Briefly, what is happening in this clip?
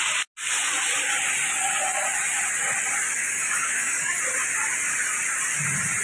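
Waterfall spilling down a rock cliff: a steady rushing hiss of falling water.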